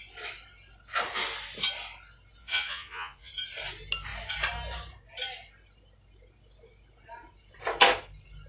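Metal spoon and fork clinking and scraping against a dish while munchkin dough is worked. The clinks come irregularly with short pauses, and the sharpest is about seven and a half seconds in.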